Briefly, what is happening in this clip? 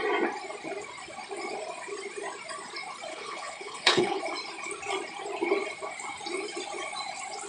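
Potato sticks deep-frying in a pan of hot oil: a faint, steady bubbling sizzle. A metal slotted spoon stirs them, giving a few light clicks against the pan.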